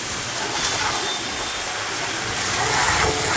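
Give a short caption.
A 3 HP, 160 bar high-pressure washer running at full pressure, its water jet hissing against a scooter and the dirt ground.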